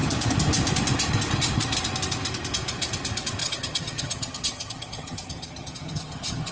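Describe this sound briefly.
Diesel-electric locomotive running light, its engine chugging with a fast, even pulse as it moves away.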